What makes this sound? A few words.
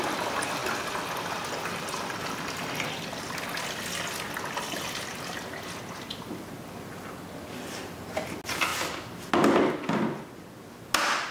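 pouring liquid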